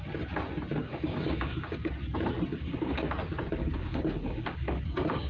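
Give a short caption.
Irregular light clicks and knocks of hands working at a washing machine's plastic base, a few sharper knocks among them.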